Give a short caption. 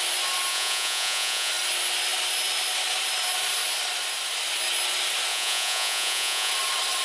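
A few faint knocks.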